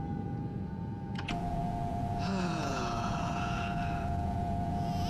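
Airliner cabin drone: a steady low rumble of the engines with a constant whine that drops slightly in pitch just under one and a half seconds in. About two and a half seconds in there is a short breathy sound, like a sigh.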